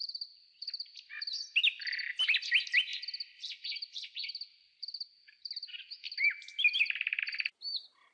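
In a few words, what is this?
cricket, birds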